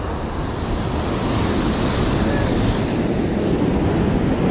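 Ocean surf washing up on the beach, a steady rush that swells slightly louder, with wind buffeting the microphone.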